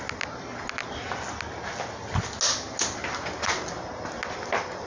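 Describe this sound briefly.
A string of about a dozen sharp, irregularly spaced clicks and taps.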